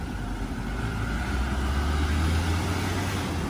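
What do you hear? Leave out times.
A motor vehicle's engine running amid street traffic.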